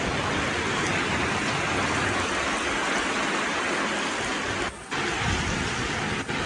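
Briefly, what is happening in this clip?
Heavy tropical downpour.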